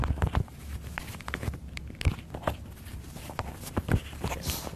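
Clip-on lavalier microphone being fastened to a shirt and tie: irregular rustling, scraping and clicking of handling noise, with two louder knocks about two seconds and four seconds in.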